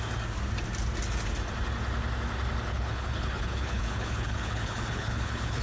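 Peterbilt 359 semi truck's diesel engine running while under way, heard from inside the cab: a steady, deep rumble with road and cab noise over it.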